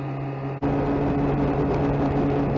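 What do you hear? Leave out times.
35 HP Mercury two-stroke outboard running at a steady high speed under load while towing, a constant hum.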